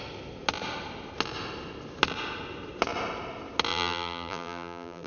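Slow, even footsteps on a concrete tunnel floor, about one every three-quarters of a second, seven in all. Each step rings with a short echo off the tunnel walls.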